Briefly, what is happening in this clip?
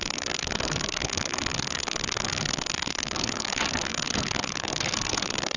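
Loud, steady, heavily distorted noise filling the whole range, with no distinct sound standing out: a recording of poor sound quality.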